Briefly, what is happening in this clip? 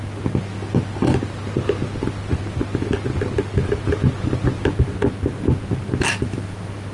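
Small screwdriver clicking and scraping against the screws as a camera board is screwed down inside a tube: a long run of light, irregular clicks.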